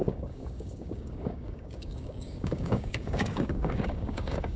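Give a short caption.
Wind buffeting the microphone, with water slapping against the hull of a small inflatable boat in uneven knocks and gusts.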